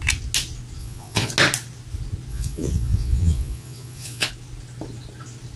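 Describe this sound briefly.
Small clicks and taps of coloured pencils, a water-brush pen and a plastic stencil being handled on a tabletop: a handful of sharp ticks scattered through.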